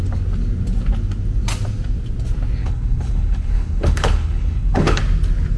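Steady low hum of a large indoor hall, with a few short clicks and knocks scattered through it.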